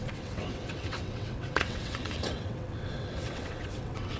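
Card and paper packaging being handled as a thin card insert is lifted from a box. Light rustling with a few soft clicks and taps, the sharpest a little under two seconds in.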